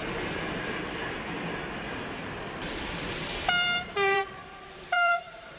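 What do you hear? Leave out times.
Freight train hauled by a RENFE class 253 electric locomotive rolling past with a steady rumble of wheels on the rails.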